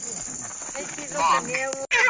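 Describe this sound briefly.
Chickens squawking repeatedly as they are lifted out of a crate by hand.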